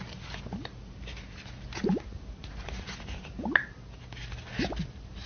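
Small red cardboard box being handled and its snug lid worked open, card rubbing on card in four or five short rising squeaks.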